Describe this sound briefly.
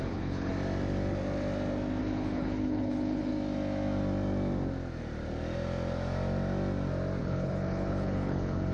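Polaris four-wheeler (ATV) engine running steadily under throttle while driving through snow.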